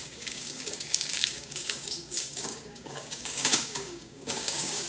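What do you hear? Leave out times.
A package being torn open and its wrapping handled: an irregular run of crackles, rips and sharp clicks.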